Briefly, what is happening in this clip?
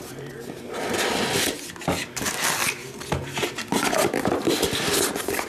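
Handling a cardboard trading-card box: scraping and rustling as it is slid open, with irregular sharp taps and knocks as the lid comes off its foam insert and a card in a plastic holder is lifted out.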